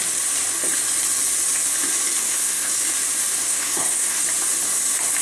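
Steady sizzling of fish grilling in a covered frying pan on a gas stove, with a few faint clicks of a metal spoon against a glass jar.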